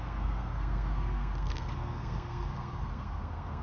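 Steady low rumble of outdoor urban background noise, with one faint click a little before halfway.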